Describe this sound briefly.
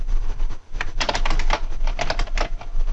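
Typing on a computer keyboard.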